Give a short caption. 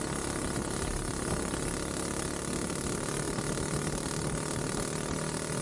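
Motorcycle engine running while riding through traffic, its pitch shifting gently up and down with throttle and speed, over a steady low rumble.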